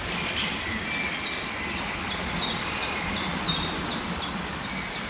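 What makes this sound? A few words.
bird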